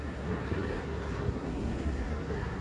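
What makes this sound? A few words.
traffic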